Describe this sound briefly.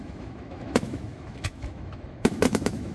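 Aerial fireworks display.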